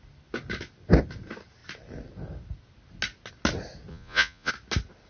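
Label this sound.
object handling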